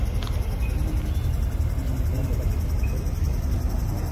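Outdoor background noise around a standing crowd: a steady low rumble with a faint, evenly pulsing high trill, and a few faint scattered voices. A single light click sounds about half a second in.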